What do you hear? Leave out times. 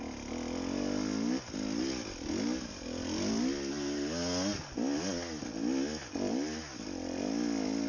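Dirt bike engine being ridden over rough trail, the revs rising and falling again and again with the throttle.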